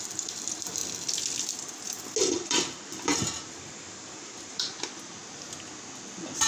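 Oil poured onto a hot coal sizzling and crackling to make smoke, then a glass pot lid clattering down onto the metal pot with three knocks, and another knock near the end.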